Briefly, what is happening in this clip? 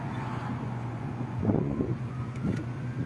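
Steady engine and road noise inside a moving car.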